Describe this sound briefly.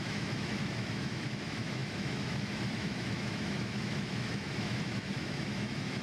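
Steady cabin noise inside a Boeing 787-8 airliner in flight: a constant deep rush of engine and airflow noise that does not change.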